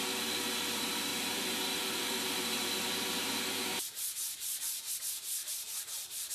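A power sander running steadily on wood for about four seconds, then hand sanding with back-and-forth strokes about four a second. A quieter steady hum starts near the end.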